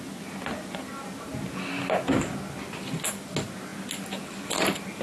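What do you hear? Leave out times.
Cardboard packaging of a small toy being opened and handled by hand: irregular light taps, clicks and short crinkling scrapes.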